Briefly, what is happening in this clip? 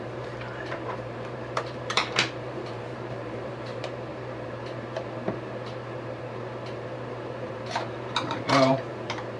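Scattered small clicks and knocks of hard plastic parts as a dancing-water LED speaker's clear tube and base are handled and taken apart, over a steady low hum.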